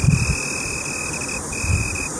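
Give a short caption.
Male Italian tree cricket (Oecanthus pellucens) singing with raised wings: a soft, pure trilling note repeated in six phrases with short gaps.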